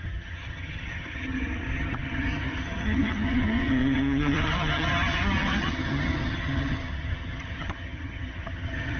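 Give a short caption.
KTM SX150 two-stroke motocross engine racing under load, its pitch rising as it revs out and dropping back again and again through gear changes and throttle on and off.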